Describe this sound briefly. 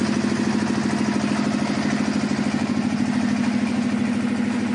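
Small diesel engine of a concrete mixer running steadily at a constant speed.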